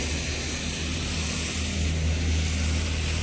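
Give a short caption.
Steady rain hiss with wind buffeting the microphone in typhoon weather.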